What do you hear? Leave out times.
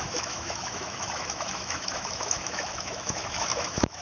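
Steady splashing and churning of pool water as two Labrador retrievers swim through it, paddling, with a few short knocks.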